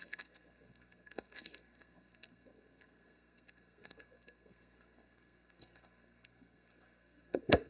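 Scattered faint clicks and rustles of hands handling things, with a louder crackling burst near the end.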